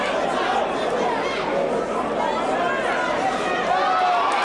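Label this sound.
crowd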